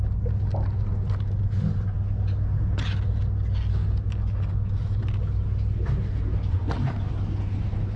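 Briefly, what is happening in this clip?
Steady low mechanical hum, with scattered light clicks and knocks over it.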